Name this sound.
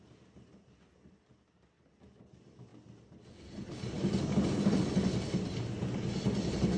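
cat wheel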